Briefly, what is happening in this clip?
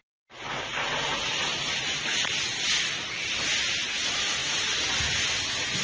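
Hand-held sponge rubbing paint onto a plastered wall in short circular strokes: a steady, scratchy rubbing that swells with each stroke.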